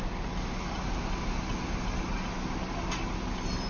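Steady low rumble of a car and the surrounding road traffic, heard from inside the car's cabin.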